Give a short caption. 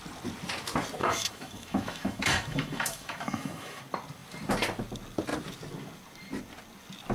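Irregular knocks and clicks from someone moving about a yacht's wooden cabin interior.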